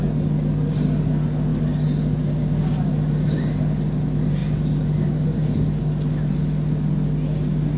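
A steady low hum, with faint, indistinct voices or movement now and then.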